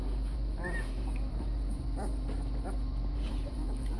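Two-week-old puppies whimpering and squeaking in short, high calls, the clearest about a second in, with a steady low hum underneath.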